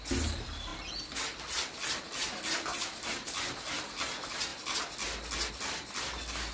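Hand trigger spray bottle squirting water onto painted sheet metal in quick repeated pumps, about three short hisses a second, after a soft bump near the start.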